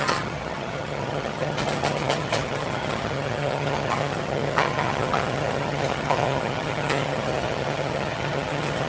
Yongyuan Rd., Yonghe Dist., New Taipei City - In the restaurant
In the restaurant, Sony ECM-MS907, Sony Hi-MD MZ-RH1